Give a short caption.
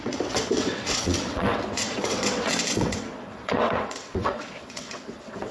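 Hand scrubbing and rubbing on a snowmobile clutch part being cleaned. It comes in irregular runs of quick strokes with pauses between them, and a few sharp knocks as parts are handled.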